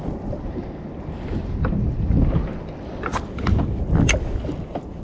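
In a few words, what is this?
kayak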